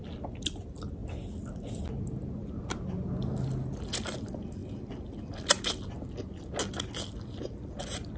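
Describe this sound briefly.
Close-up eating sounds.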